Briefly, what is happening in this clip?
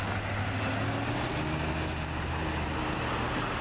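Road traffic.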